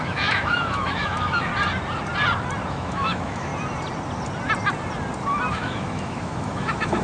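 Waterbirds on a lagoon calling, many short honking and piping calls from several birds overlapping in irregular runs, over a steady low background hiss.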